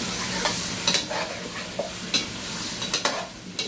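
Chicken pieces sizzling in hot oil with fried onions and ginger-garlic paste in a pot over a high flame, being seared until the meat changes colour. A metal spatula stirs them, scraping and knocking against the pot about seven times.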